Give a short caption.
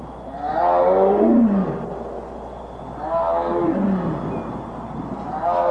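Recorded tiger calls played back through a loudspeaker.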